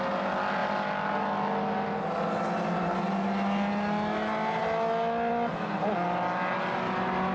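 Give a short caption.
Engines of several historic single-seater formula racing cars passing at racing speed, their notes overlapping and rising and falling through gear changes.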